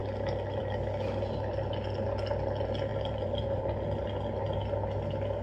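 Electric facial steamer running: water boiling inside it with a steady hum and scattered small bubbling pops.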